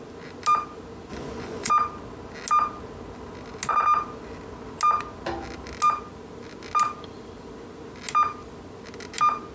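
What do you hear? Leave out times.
Key beeps of an AnyTone 5888UV III mobile transceiver as its menu is stepped through.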